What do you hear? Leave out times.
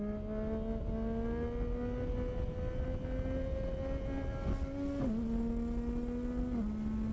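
Motorcycle engine pulled hard under acceleration.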